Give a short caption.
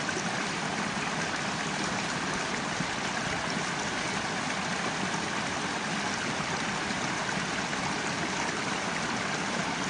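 Small rocky creek cascading over a series of little drops.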